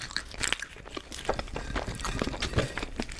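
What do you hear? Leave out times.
Close-miked eating: a person biting and chewing food, with many sharp, irregular crunches.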